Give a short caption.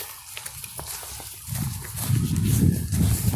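Footsteps crunching and rustling through dry leaves and dead grass, with irregular crackles from the walking.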